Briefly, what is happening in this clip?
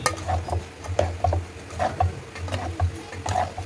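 Metal spoon stirring and scraping chicken bhujing and poha around an aluminium pot.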